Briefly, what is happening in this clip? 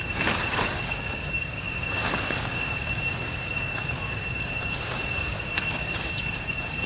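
Young long-tailed macaques scrambling over branches and leaves.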